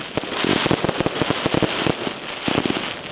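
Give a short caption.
Two Xplode Double Deck Blue consumer fireworks batteries firing together.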